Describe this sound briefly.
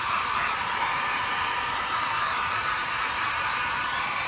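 Handheld electric hair dryer running steadily while blowing on a wet cat's fur.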